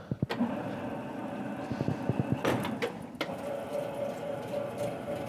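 Sliding blackboard panels being moved up and down in their frame: a rolling rumble with scattered knocks, the loudest about halfway through, and a steady hum in the second half that stops at the end.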